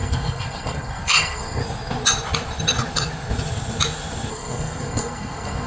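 A few light clinks and taps of a metal fork and cake server against a ceramic plate as cheesecake is plated and a bite cut off, the sharpest clink about a second in.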